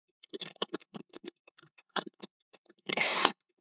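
Scattered, irregular clicking and tapping at a computer. A short burst of rushing noise about three seconds in is the loudest sound.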